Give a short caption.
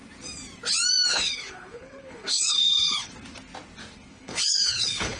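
Tiny grey-and-white kitten meowing.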